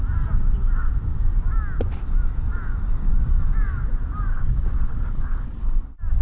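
Birds calling over and over, short arching calls overlapping several times a second, above a steady low rumble. Everything drops out for a moment about six seconds in.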